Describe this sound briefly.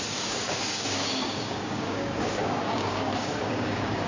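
Jelly and liquid packaging machine running.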